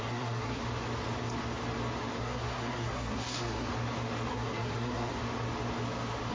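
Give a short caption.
Steady background hum of a fan or similar running appliance, with a low drone under it. A few faint light clicks come through as the microscope is handled and its focus adjusted.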